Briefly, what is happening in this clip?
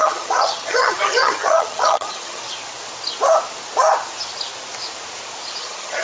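Small dog barking faintly in short, high yaps.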